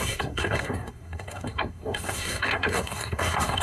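Soft paper rustling with scattered light taps and clicks as a journal page is folded over and pressed along its crease by hand.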